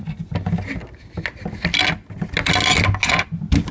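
Plastic building-brick pieces of a toy tank clicking and rattling under the fingers, in scattered sharp clicks with a dense run of them a little past halfway.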